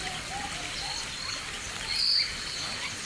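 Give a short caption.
Stream rushing over rocks, a steady hiss.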